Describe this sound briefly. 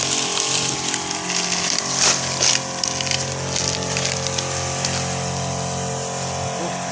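Knapsack herbicide sprayer running, its pump a steady hum under the hiss of the spray.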